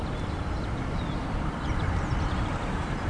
Nebraska City, NE, USA - Waterfront
Recorded with Zoom H2. Recordings from Nebraska City while in residence at the Kimmel Harding Nelson Center for the Arts in Nebraska City from May 13 – May 31 2013. Source material for electro-acoustic compositions and installation made during residency.